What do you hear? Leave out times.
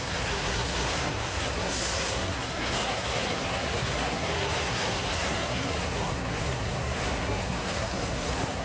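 A loaded autorack freight train rolling past close by: a steady rumble and rattle of steel wheels on the rails, with a few faint high wheel squeals.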